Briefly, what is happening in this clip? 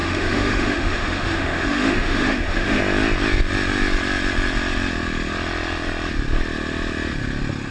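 Dirt bike engine running and revving up and down as the bike rides a rough, rutted trail, with clatter and sharp knocks from the bike going over the bumps.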